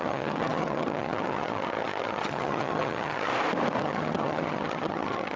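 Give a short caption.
Aerial fireworks bursting overhead with dense crackling.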